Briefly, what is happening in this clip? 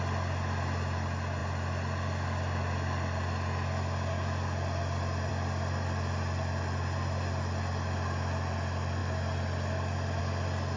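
Steady roar of a handheld gas torch flame held on a bent metal intercooler neck to heat it for straightening, over a steady low hum.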